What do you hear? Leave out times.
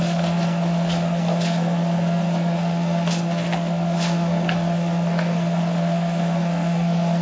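A steady low motor hum runs throughout.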